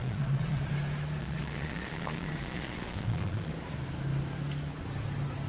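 Street traffic, with a motor vehicle's engine running steadily close by as a low hum, and a brief squeak about two seconds in.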